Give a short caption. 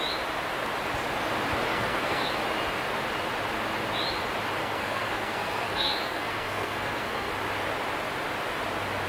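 River water pouring over a low concrete weir and rushing across a stony bed: a steady rush of water.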